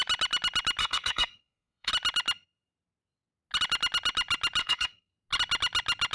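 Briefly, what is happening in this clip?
Common flameback woodpecker giving its rattling call.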